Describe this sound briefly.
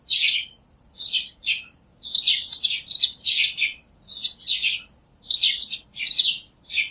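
Small birds chirping.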